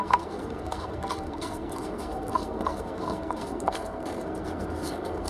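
A few light plastic clicks and rubbing as a detachable side handle is fitted and screwed into the side of a Michelin MOP300 orbital polisher, the polisher itself switched off.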